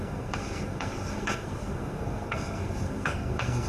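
Chalk tapping and clicking on a blackboard as digits are written: about seven short, sharp clicks at irregular intervals over quiet room tone.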